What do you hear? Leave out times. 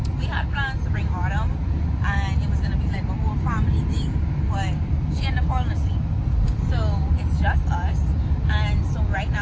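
A woman talking over the steady low rumble of a car's cabin while driving, with the air running.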